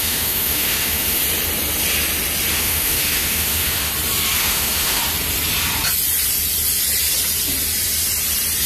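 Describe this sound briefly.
Spray foam insulation gun hissing steadily as it sprays two-component foam, over a low hum.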